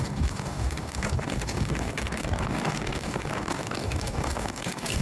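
Irregular crunching steps on frozen, frost-covered ground: a scatter of short clicks and crackles, with one sharper snap near the end.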